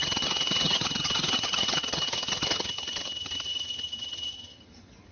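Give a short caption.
Puja bell rung rapidly and without a break.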